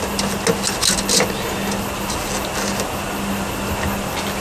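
Steel tape measure being drawn out and laid along a plywood board: a few light clicks and rattles in the first second and a half, then quiet.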